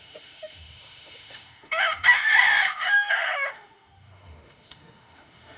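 A rooster crowing once, about two seconds in, a loud call lasting nearly two seconds.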